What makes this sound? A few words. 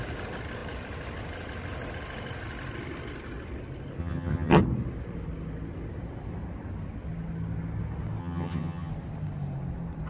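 car engine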